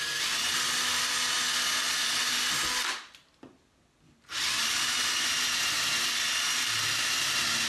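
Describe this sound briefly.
18-volt cordless drill boring pilot holes with a 3/32-inch bit into a wooden 1x3 board.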